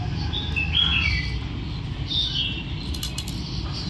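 A small bird chirping, a few short high notes that slide downward, in two groups, over a steady low background hum.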